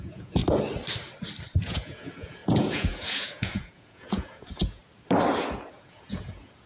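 Uneven walking on crutches over a bare wooden floor: a string of knocks and thuds from a high-heeled pump's heel and the crutch tips, with a sandal scuffing between steps. The loudest knock comes about five seconds in.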